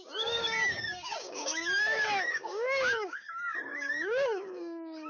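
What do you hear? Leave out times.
Toddlers' loud, drawn-out wailing cries, one after another, each rising and falling in pitch.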